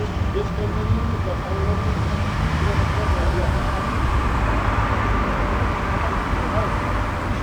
berlin wall of sound-kommandantenstr. j.dickens 140909
Berlin, Germany